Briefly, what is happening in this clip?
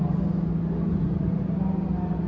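R62 subway train running: a steady low hum over continuous running noise.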